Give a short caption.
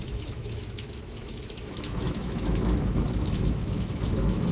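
Heavy rain pouring down in a thunderstorm.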